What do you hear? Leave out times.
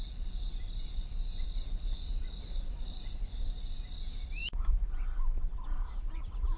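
Bush ambience.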